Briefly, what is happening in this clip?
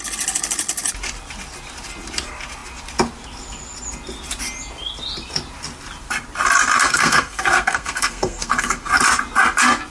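Scattered knocks and clicks of hand work on small engine parts.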